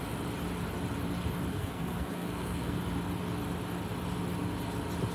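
Steady low background hum with an even hiss, unchanging throughout.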